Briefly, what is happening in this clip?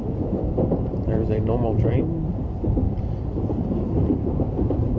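Steady low rumble and rush of a Shinkansen train running, heard from inside the passenger cabin.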